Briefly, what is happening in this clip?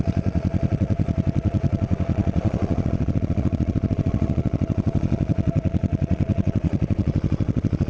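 Kawasaki Ninja 650R's parallel-twin engine ridden at low speed.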